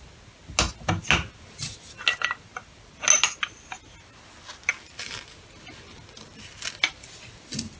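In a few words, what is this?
engine parts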